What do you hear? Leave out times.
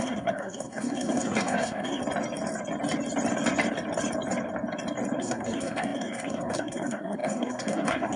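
Hand-cranked zaguri reeling tool turning steadily, its cast-iron handwheel spinning a wooden reel as yarn winds on. A faint, even mechanical running sound with light, irregular clicks.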